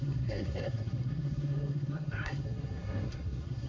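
An engine running steadily nearby, a low, even hum with a fast regular pulse, under scattered voices of people gathered around.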